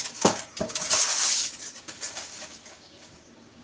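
GK-V20 full-metal Glock-style airsoft pistol firing at a CD target: a sharp crack about half a second in, a smaller knock just after, then a brief noisy rattle.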